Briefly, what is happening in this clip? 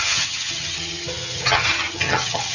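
Sliced onions sizzling in a hot oiled pan as they are stirred with a spatula. In between, a knife chops red chili peppers on a wooden cutting board in a quick, regular run of strokes, with a few more cuts later.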